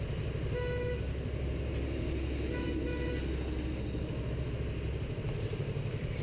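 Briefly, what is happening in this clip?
Yamaha YZF-R3's parallel-twin engine running under way in traffic, its note rising and falling as the revs change, over steady road and wind noise.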